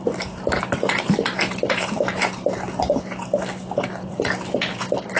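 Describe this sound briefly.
A brindle pit bull lapping water from the mouth of a plastic water bottle.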